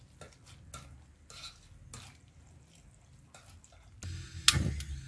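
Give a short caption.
Chopped cabbage in water being stirred in a pot with a silicone whisk: scattered soft scrapes and wet squishes.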